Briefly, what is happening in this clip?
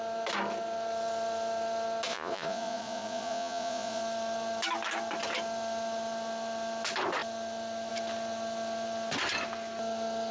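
A few loose knocks and clicks.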